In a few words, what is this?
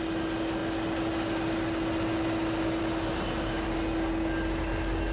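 diesel locomotive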